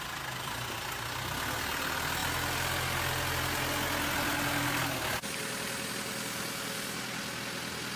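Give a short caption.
The diesel engine of a New Holland TD4040F orchard tractor runs at a steady idle.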